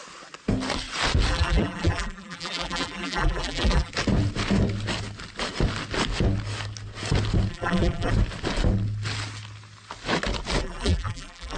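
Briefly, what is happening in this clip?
Irregular rustling and crinkling broken by many sharp knocks and thuds, as of hands-on work with materials.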